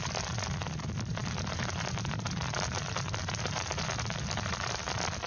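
Heavy rain falling, a steady hiss full of fine ticks, with wind buffeting the microphone as a constant low rumble underneath.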